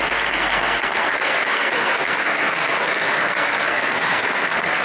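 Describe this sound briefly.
Theatre audience applauding steadily, a dense wash of clapping.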